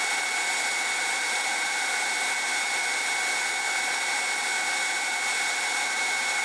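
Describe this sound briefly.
Electric heat gun running steadily, its fan blowing with a constant high whine over the rush of air.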